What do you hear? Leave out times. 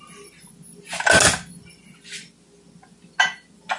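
Metal parts knocking and clanking as a cast brake cover and its shaft are worked onto a compact tractor's rear axle housing: four loud knocks at uneven spacing.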